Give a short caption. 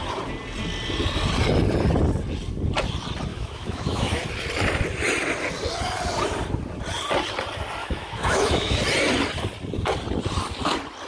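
Feiyue FY01 Fighter 1/12 brushed electric RC short-course truck driving over concrete skate-park ramps: the motor whine rises and falls with the throttle over the rumble of its tyres on the concrete.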